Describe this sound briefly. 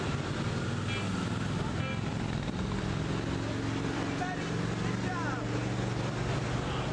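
Street traffic: a steady low engine hum of passing and idling cars.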